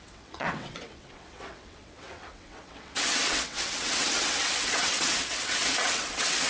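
Plastic shopping bag rustling and crinkling as it is handled and rummaged through, starting about three seconds in after a single short knock.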